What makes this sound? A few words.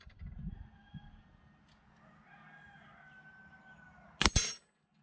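metal target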